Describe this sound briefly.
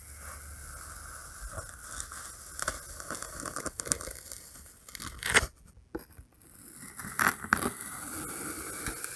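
Knife blade slicing and scraping through kinetic sand packed in small plastic bowls, close to the microphone: a grainy, crunchy scraping made of many small crackles.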